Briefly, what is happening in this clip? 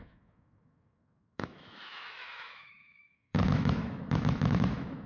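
Aerial firework shells bursting in a display: a series of sharp, loud bangs, often two or three in quick succession.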